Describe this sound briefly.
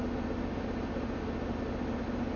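1979 Dodge pickup's 318 V8 idling steadily, heard from inside the cab while it warms up: an even, unbroken hum.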